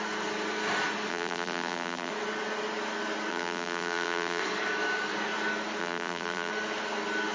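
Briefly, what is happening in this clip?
Hoover Junior U1104 upright vacuum cleaner running continuously: a steady motor hum with a thin high whine above it.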